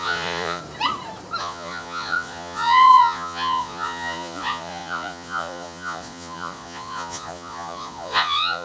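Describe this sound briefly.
Brittany puppy whimpering and yipping over and over in short whines.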